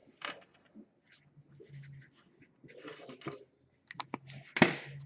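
Marker pen writing and being handled: short scratchy strokes and small clicks, with one sharp click near the end.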